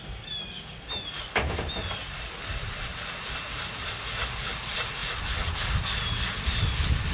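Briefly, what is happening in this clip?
Green scouring pad scrubbing a soot-blackened Presto aluminium pressure canner wet, with baking soda and Bar Keepers Friend: a scratchy rubbing.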